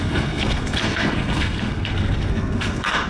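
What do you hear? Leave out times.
Cardboard box being opened by hand: packing tape peeling and cardboard flaps crackling and scraping in short, irregular crackles.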